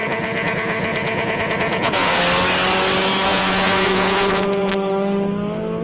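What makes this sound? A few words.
car engine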